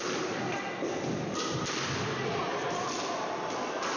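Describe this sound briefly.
Squash rally.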